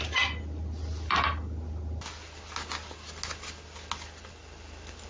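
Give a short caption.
Kitchen handling sounds: a paper milk carton being folded shut and crinkling.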